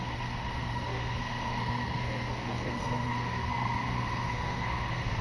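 Cabin noise of a moving electric commuter train: a steady rumble of running on the rails with a steady high whine over it.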